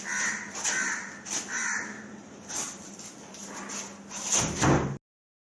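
A crow cawing three times in the background, with light clicks from a door, then a louder thud at the door about five seconds in before the sound cuts out.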